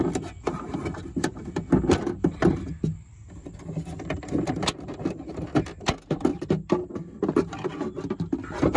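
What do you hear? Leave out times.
Hard plastic glove box parts in a Toyota Tundra clicking, knocking and rubbing as they are pulled and handled, with many sharp clicks.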